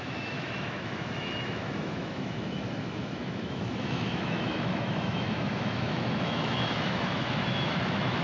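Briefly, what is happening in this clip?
Boeing 737-400's CFM56 turbofan engines at takeoff thrust during the takeoff roll: a steady jet roar that grows louder as the airliner accelerates down the runway, with a faint high whine above it.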